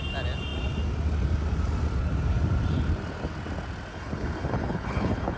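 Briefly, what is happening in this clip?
Riding a two-wheeler through city traffic: steady engine and road noise, with vehicle horns honking several times.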